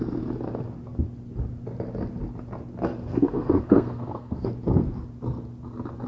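Scissors cutting through thick paper: a faint, irregular run of snips and paper rustle, with a few louder snips around the middle.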